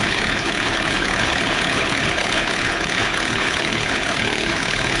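Cordless impact wrench hammering continuously as it drives home a harmonic balancer bolt on an engine's crank snout, cutting off near the end as the bolt stops turning.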